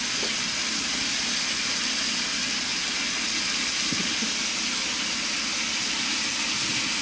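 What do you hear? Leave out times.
Water running steadily from a bathroom tap into the sink, an even hiss.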